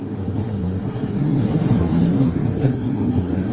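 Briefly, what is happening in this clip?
A car driving along a road.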